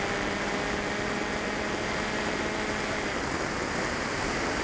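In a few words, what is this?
model airplane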